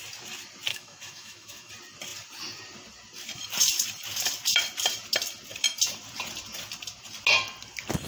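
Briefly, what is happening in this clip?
A spoon scraping and clinking against a plate and the rim of a steel bowl as dry ground spice mix is pushed off the plate onto cut green chillies.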